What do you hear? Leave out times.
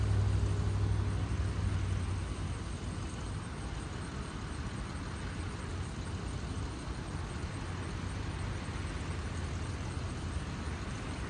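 Vehicles of a slow motor procession driving past through an intersection, a steady low engine hum.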